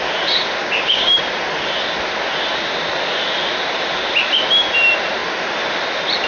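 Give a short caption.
Outdoor ambience.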